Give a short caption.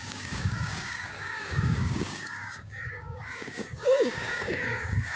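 Crows cawing repeatedly over a steady chorus of other bird calls, with rustling and footsteps as someone walks through a wheat field.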